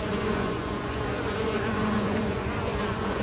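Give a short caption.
Many honeybees buzzing as they fly in and out at a hive entrance, a steady hum of wings.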